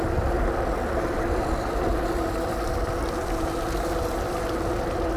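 A vehicle engine running steadily: an even hum over a constant low rumble.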